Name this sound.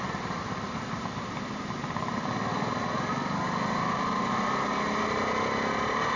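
ATV engine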